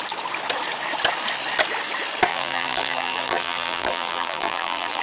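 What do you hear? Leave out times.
Bamboo waterwheel turning in running water.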